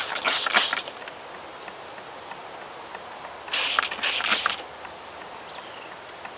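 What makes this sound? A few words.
spray bottle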